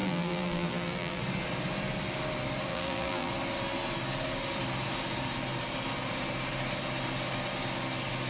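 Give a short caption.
Massey Ferguson tractor engine running steadily under ploughing load, heard from inside the cab; the engine note shifts in pitch a few times.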